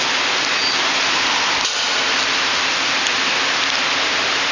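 Wafer flow-wrap packing machine running: a steady, even hiss with a low hum, and a single click about one and a half seconds in.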